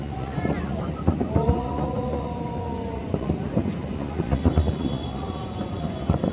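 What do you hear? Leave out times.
Aerial fireworks bursting and crackling in quick succession over a steady rumble.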